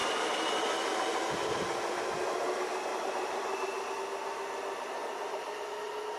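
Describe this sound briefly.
Red DB Regio electric multiple unit passing along the platform track: rolling noise with an electric motor whine that rises in pitch.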